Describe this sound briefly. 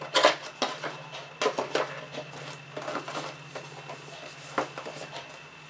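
Hands handling a cardboard iPad box and its plastic power adapter.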